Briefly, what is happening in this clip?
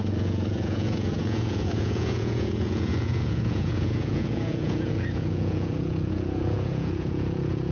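Small off-road engines of youth quads and dirt bikes running steadily in the pits.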